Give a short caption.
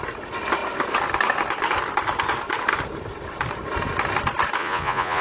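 Dozens of glass marbles rolling and clattering down carved wooden marble-run tracks, swirling around a carved wooden bowl and dropping through its hole into a plastic toy dump-truck bed.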